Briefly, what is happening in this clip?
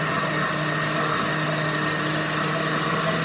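Countertop blender running steadily as it blends a smoothie.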